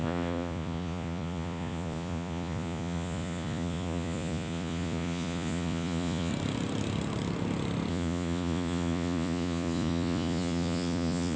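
Steady hum of distant motor traffic, with a faint low engine drone that comes in partway through and grows slightly louder.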